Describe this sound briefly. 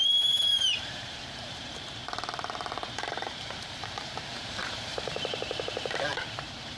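Albatrosses calling: a series of short, high warbling calls and a few arched whistled notes, broken several times by quick dry rattles.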